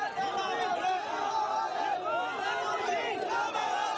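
A large crowd of many voices shouting and calling out at once, loud and continuous, with no single speaker standing out.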